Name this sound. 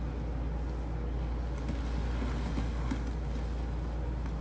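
sponge squeezing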